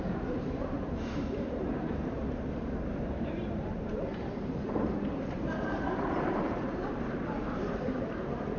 Rue Prte Reine, Chambéry, France - Place St Léger
Place St Léger au pied de la fontaine non activée, beaucoup de monde sur les terrasses de bars avec le beau temps.